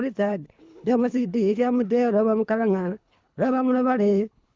Margaret Munkuli records her mum, Ester Munenge singing a lullaby for a boy (...you can hear the little boy's reactions in the background...). Such songs are created by mothers for their children and usually sung while the mother is working, baby on her back, in the fields, fetching water, or working at home. Today the custom is slowly getting lost and it’s mainly the older women who can still sing such songs to please and calm a baby.
a recording from the radio project "Women documenting women stories" with Zubo Trust, a women’s organization in Binga Zimbabwe bringing women together for self-empowerment.
Zimbabwe